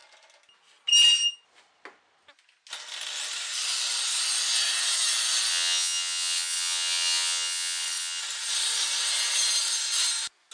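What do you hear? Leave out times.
Table saw cutting a thin solid-wood board.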